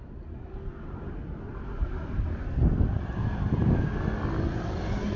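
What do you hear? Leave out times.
City street traffic at a junction, with a vehicle passing close by.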